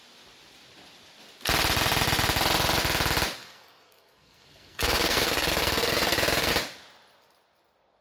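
Two full-auto bursts from a re-welded PPSh-41 submachine gun chambered in 9mm, each a rapid, even string of shots lasting about two seconds, with a short pause between them.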